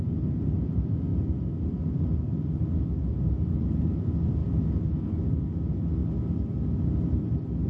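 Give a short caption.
Jet airliner on its take-off roll, heard from inside the cabin: a loud, steady engine roar and wheel rumble with a faint whine above it.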